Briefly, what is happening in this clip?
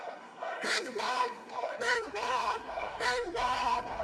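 A group of voices shouting, a string of short loud cries one after another.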